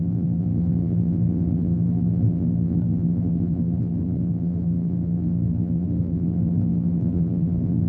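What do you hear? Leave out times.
Steady low cabin noise of a jet airliner's engines and airflow, heard inside the cabin at a window seat during the climb after takeoff.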